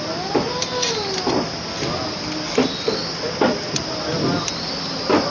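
Scattered light clicks and knocks of metal parts and tools being handled during motorbike clutch work, about seven over several seconds, over a steady high-pitched tone.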